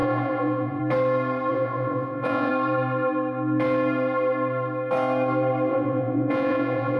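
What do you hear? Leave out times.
The historic great bell (campanone) of the Palazzo dei Vicari, rung by hand with a rope and heard close up from inside the belfry.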